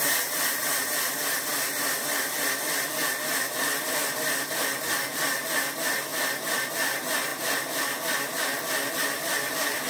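Electric mixer grinder with a stainless-steel jar running, grinding soaked rice into flour: a loud, steady whirr that starts suddenly and cuts off abruptly near the end.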